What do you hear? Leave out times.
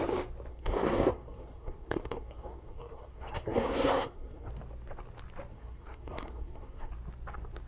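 Close-miked mukbang eating sounds.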